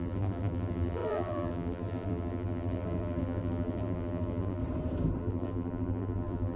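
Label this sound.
truck engine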